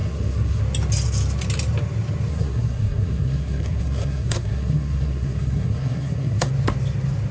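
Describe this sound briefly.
A few separate sharp chops of a heavy cleaver cutting through a roast duck on a chopping block, over a steady low hum.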